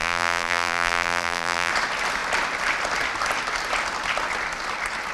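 Audience applauding in a hall, a steady clapping that slowly fades toward the end.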